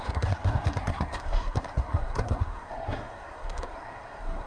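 Computer keyboard typing: a quick, irregular run of key clicks for a couple of seconds, then a few scattered clicks.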